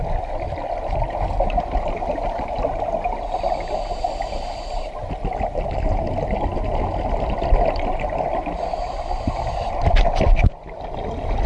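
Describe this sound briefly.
Scuba diver breathing through a regulator underwater.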